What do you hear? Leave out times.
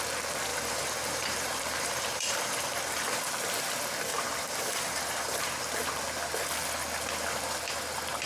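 Sweet and sour sauce bubbling and sizzling in a wok, with fine crackles.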